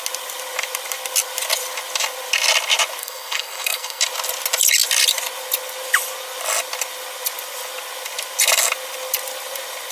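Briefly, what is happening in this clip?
Yellow masking tape being pulled off the roll, torn and pressed onto a car's paint: scattered short crackles and rips.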